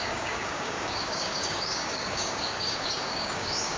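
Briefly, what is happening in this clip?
Field ambience.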